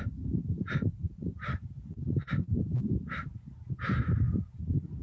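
A woman breathing out the eight-count exhale of 4-7-8 breathing in short 'bump' breaths. Seven quick puffs come about three-quarters of a second apart, and the last one is drawn out longer.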